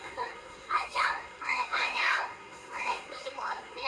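A young child talking in a high voice, in several short phrases.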